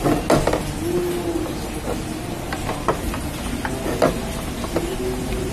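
A few light plastic clicks and taps as a bulb socket is worked into a Yamaha Mio's tail-lamp housing to seat it, the sharpest about half a second in.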